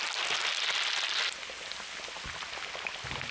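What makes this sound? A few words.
frying oil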